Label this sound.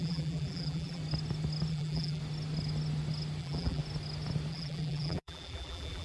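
insect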